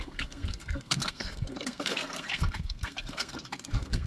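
Wet fish being handled and shifted on the floor of a small boat: irregular slaps, knocks and splashes of water.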